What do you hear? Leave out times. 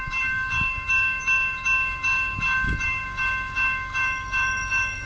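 Grade-crossing warning bell ringing, with rapid, even strikes over a steady ringing tone.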